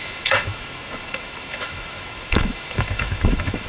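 Plastic clicks and knocks from hands working the plastic casing of a small CRT television: one sharp click about half a second in, a few faint ticks, then duller knocks in the second half.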